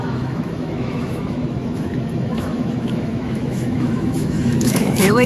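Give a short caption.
Steady low electrical hum of a supermarket's open refrigerated display cases, with faint background store noise.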